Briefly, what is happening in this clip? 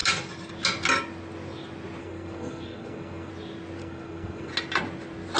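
Light metallic clinks and clicks as a brass busbar comb is handled against the miniature circuit breakers.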